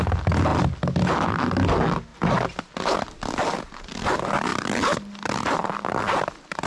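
Footsteps crunching on packed snow in a steady walking rhythm, about two steps a second.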